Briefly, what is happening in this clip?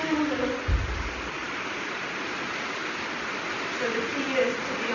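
Steady background hiss.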